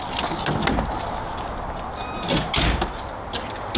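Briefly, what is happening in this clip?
Scattered clicks and knocks of a wooden side gate being opened and gone through, over a steady outdoor background.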